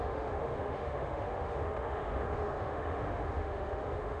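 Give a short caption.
Distant Airbus A350-941's Rolls-Royce Trent XWB engines running at taxi power: a steady jet whine over a low rumble.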